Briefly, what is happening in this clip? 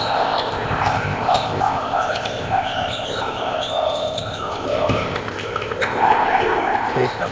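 Gym sound of a live basketball game: the ball bouncing, sneakers squeaking on the hardwood, and players and spectators shouting and calling out, echoing in a large hall.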